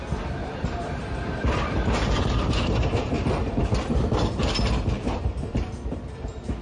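Hiroshima Electric Railway 800-series streetcar passing close by as it pulls out. Its steel wheels rumble and clatter over the rail joints and crossover points, loudest from about one and a half to five and a half seconds in, then fading.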